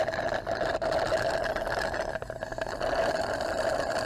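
Iced drink sucked through a plastic straw, a steady crackling slurp that stops abruptly near the end.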